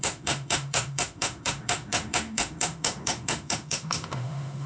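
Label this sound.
hammer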